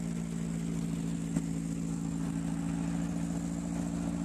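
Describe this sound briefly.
Freshly rebuilt 1600cc air-cooled VW flat-four idling through a single stinger exhaust pipe.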